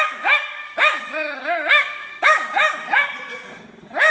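Dog barking in a quick series of short high-pitched yips, each rising and falling in pitch, with one longer wavering call about one and a half seconds in and a short pause before the last yips.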